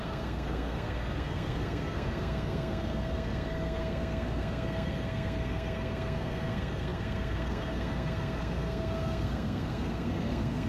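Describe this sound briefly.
Helicopter in flight heard from inside the cabin: a loud, steady drone of engine and rotor with a constant whine riding on top.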